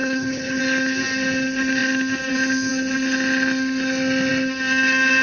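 CNC milling machine cutting an aluminium bar: a steady spindle whine with a noisy, rasping cutting sound over it that swells and dips as the end mill moves along the cut.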